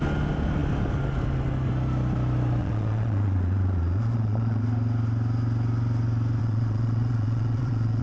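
Quad bike engine running steadily at low speed, close to the microphone, its pitch stepping down slightly about three and a half seconds in.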